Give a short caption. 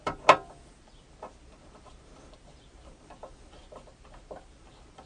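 Scattered light clicks and taps of hands handling parts on a Hayterette lawnmower's engine.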